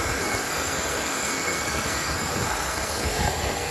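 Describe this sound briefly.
Hyundai HYB80 electric pressure washer running steadily while drawing its water from a jug, its jet spraying onto a car's doors and windows.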